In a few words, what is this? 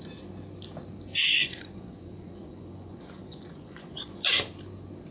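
eating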